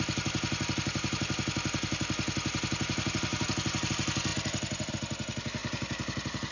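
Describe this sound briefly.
Single-cylinder motorcycle engine idling steadily with an even, regular beat while a screw on its carburettor is turned with a screwdriver to tune the idle.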